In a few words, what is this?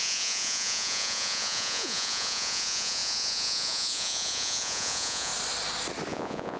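hiss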